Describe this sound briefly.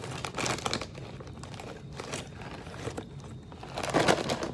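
Doritos Flamin' Hot Limón chip bag crinkling in repeated bursts as a hand rummages inside and pulls out chips.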